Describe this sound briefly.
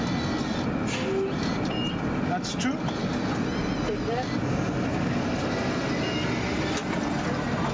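Voices of passengers chatting aboard a streetcar over steady vehicle and street noise.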